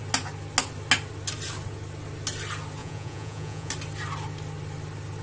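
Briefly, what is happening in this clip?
A metal spoon stirring and scraping potatoes and spinach through a thick masala in a black metal kadhai. Sharp clicks and scrapes come at irregular moments where the spoon knocks against the pan, over a steady low hum.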